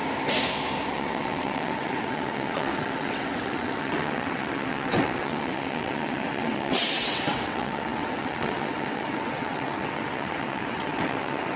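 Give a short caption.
Fire truck's diesel engine idling steadily in the open firehouse bay.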